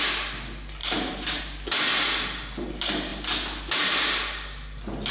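Chain brake of a Zomax ZM 4620 chainsaw being set and released by hand at the front hand guard, engine off: three loud snaps about two seconds apart, with quieter clicks between them.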